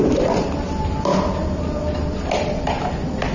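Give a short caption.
Hand-eating sounds: irregular sharp clicks and smacks of chewing, with fingers working rice on a paper-and-banana-leaf wrapper.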